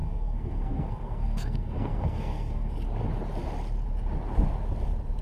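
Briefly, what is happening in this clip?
Fishing boat under way on a lake: the outboard motor running steadily under water rushing past the hull, with wind buffeting the microphone.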